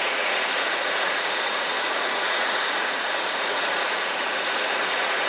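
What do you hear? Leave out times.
Dash 8 Q400's Pratt & Whitney PW150A turboprop engines running at ground idle on the stand: a steady rushing roar with a thin, constant high whine on top.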